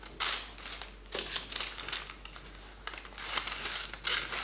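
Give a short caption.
Baking parchment being folded, creased and smoothed flat by hand, crinkling and rustling in irregular bursts.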